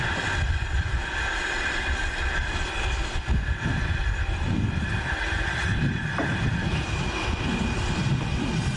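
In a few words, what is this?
train wheels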